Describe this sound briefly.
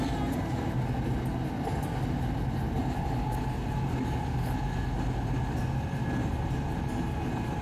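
SRT Red Line electric commuter train running: a steady low rumble and hum.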